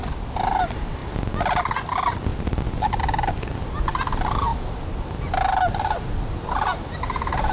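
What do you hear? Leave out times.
A flock of sandhill cranes calling.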